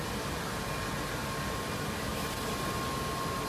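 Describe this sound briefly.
Steady machinery hum and fan-like hiss of a running rubber extrusion and hot-air vulcanization line.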